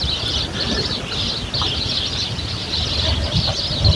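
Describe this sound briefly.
Birds chirping in a dense, continuous chorus of high notes.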